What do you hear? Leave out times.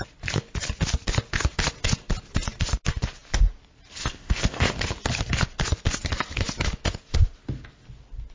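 Tarot cards being shuffled by hand.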